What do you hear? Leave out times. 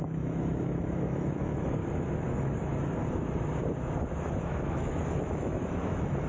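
Small motor scooter being ridden along a city street: steady engine drone with road and wind noise.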